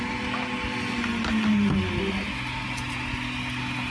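Light handling knocks of a 3D-printed plastic part being set down on a cutting mat, with two sharp clicks about one and a half seconds in, over a steady low hum.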